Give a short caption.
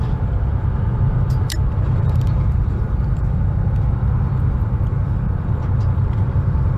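Fishing boat's engine running with a steady low rumble, with a few faint clicks over it.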